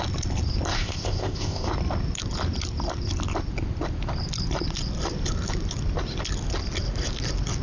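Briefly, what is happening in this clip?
Close-miked eating: a person chewing and biting mouthfuls of Isan raw beef with fresh chillies and herbs, with many sharp crunches and wet clicks. Insects trill steadily behind it, breaking off now and then.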